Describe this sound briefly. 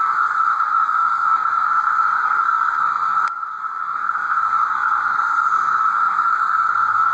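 Chorus of periodical cicadas (the 17-year Brood II) in the trees: a loud, continuous, steady whine at one pitch.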